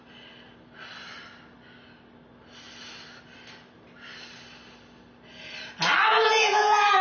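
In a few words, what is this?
woman's voice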